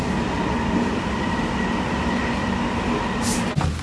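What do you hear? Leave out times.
Underground train running, heard from inside the carriage: a steady rumble with a faint level whine.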